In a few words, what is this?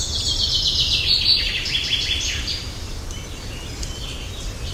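parrot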